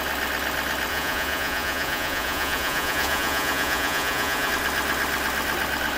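Car engine idling steadily: a low hum with a faint pulsing whine above it, starting abruptly at the cut.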